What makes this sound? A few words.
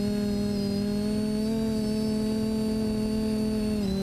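quadcopter drone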